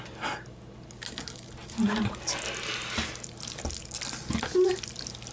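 Wet eating sounds from a mouthful of jjajangmyeon noodles in black bean sauce: chewing and slurping, with two short hums, the louder one near the end.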